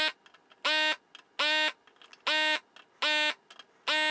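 Hakko FR301 desoldering gun's vacuum pump buzzing in six short bursts, a little under a second apart, as it is triggered pin by pin to suck molten solder out of the ISA slot's through-holes.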